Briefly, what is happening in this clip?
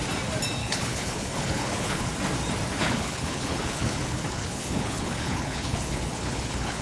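Steady rushing noise with a heavy low rumble: wind buffeting the microphone on a moving carousel.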